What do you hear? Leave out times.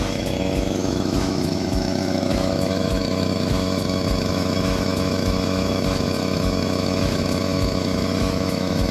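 Small two-stroke petrol engine running steadily at high speed, driving an air-conditioner fan motor used as a generator under the load of an electric water pump; its pitch sags and recovers slightly a few times.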